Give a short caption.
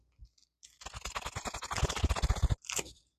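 A packet of instant coffee from a ration being torn open.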